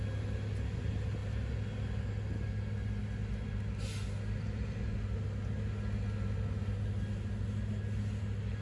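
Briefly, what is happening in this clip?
Heavy diesel engine of a wheel loader running steadily with a low rumble.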